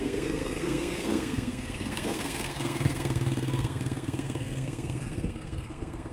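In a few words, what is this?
traffic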